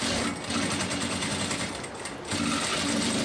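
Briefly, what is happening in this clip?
Sewing machine stitching a seam through layered patchwork fabric in three runs.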